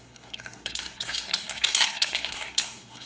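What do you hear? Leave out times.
Beagles playing on a hard floor: scuffling and scraping noises in bursts.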